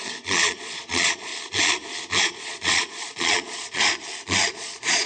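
A 9.5-inch fine rip-cut dozuki Japanese pull saw crosscutting an oak board: about ten steady back-and-forth strokes, just under two a second, each a rasping pull followed by a lighter return. It is a rip-tooth saw working across the grain.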